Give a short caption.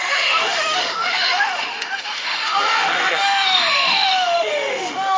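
Many high-pitched voices shouting and cheering at once, overlapping with no distinct words: spectators and players yelling during a girls' lacrosse play.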